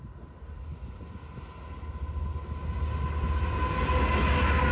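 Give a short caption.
Diesel freight locomotives approaching and passing close by, their deep engine rumble growing steadily louder until the lead units go past, with the wheels running on the rails.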